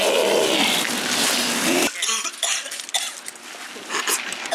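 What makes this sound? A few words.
cough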